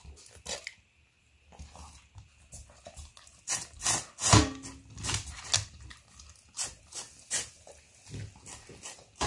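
Rough collie eating tuna and rice from a stainless-steel bowl: irregular wet smacking, licking and chewing clicks. The metal bowl knocks and rings briefly about four seconds in, and again near the end.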